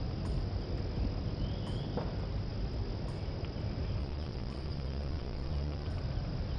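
Steady high-pitched insect chorus in the countryside at dawn, over a faint low rumble, with a faint short chirp about one and a half seconds in.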